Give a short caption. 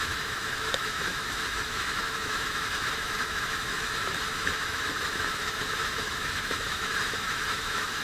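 Steady rush of an underground waterfall, with its spray falling directly on a head-mounted camera, so the sound is muffled.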